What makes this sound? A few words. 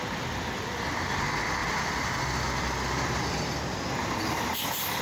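bus engine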